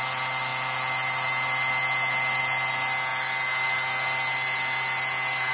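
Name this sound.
hair trimmer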